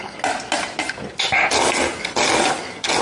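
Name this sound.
noodle slurping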